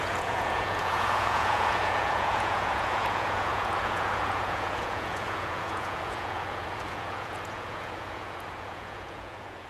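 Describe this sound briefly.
CP Rail intermodal freight train rolling by: a steady rumble of wheels on rails with a low hum.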